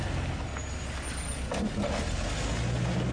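Soft-top Jeep's engine running at low revs as it crawls down a rutted dirt trail. The engine note rises a little about two and a half seconds in. Two sharp knocks sound about one and a half seconds in and just before the end, from the vehicle working over the ruts.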